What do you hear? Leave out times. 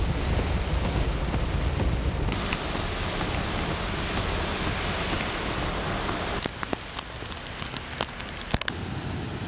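Heavy rain and wind.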